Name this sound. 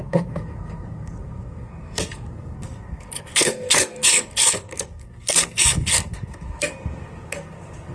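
ratchet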